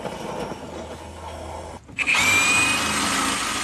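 Oxy-acetylene torch flame hissing as it heats a seized cab-bolt cage nut. About two seconds in, a power tool starts up and runs loud and steady with a high whine, spinning the heated bolt out, and winds down at the end.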